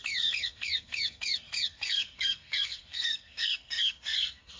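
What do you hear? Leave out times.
Ring-necked parakeets calling in rapid runs of high-pitched notes, with several calls overlapping and short pauses between runs.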